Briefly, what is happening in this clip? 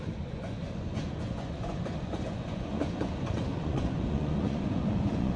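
VL11M electric freight locomotive hauling a container train.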